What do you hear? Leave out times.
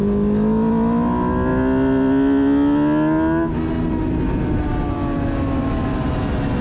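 A vehicle engine at high revs lapping a race circuit.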